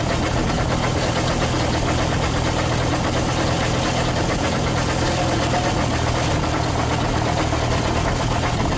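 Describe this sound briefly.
Farm tractor's diesel engine running steadily as it carries a mounted fertilizer spreader across the field, a constant even drone with no change in pace.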